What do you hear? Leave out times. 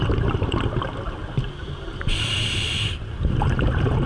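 Scuba diver breathing through a regulator underwater.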